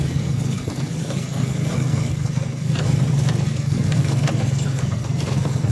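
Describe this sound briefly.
Motorcycle engine running steadily while riding over a bumpy, rocky dirt road. There is a constant rushing noise and scattered knocks from the jolts.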